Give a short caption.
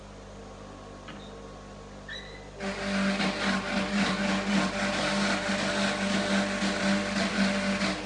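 A workshop machine running: a steady motor hum with a harsh hiss above it, cut off and restarted suddenly several times.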